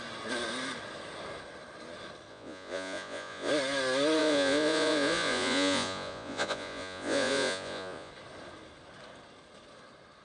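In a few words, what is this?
motorcycle engine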